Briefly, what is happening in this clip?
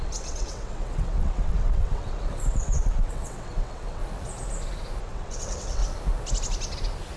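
Small songbirds calling in woodland.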